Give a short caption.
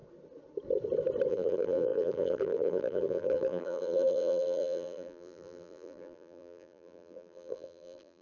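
Scuba diver breathing through a regulator underwater.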